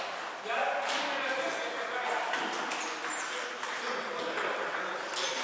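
Table tennis balls clicking repeatedly off the table and paddles, with people talking in the background.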